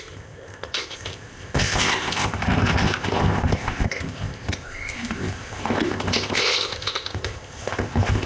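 A cat crunching dry kibble from its bowl, close up: a quick, dense run of crisp chewing crackles that picks up about one and a half seconds in.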